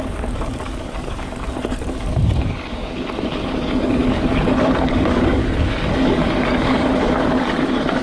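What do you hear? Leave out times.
Mountain bike riding along a dirt singletrack: tyres rolling on dirt and the bike rattling, with a steady low hum throughout.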